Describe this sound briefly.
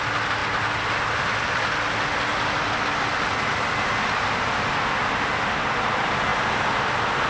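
New Holland CR10.90 tracked combine harvester running while cutting wheat: a steady mechanical drone with a constant low hum under a broad rushing noise.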